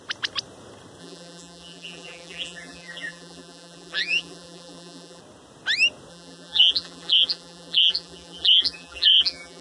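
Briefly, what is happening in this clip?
Mockingbird singing.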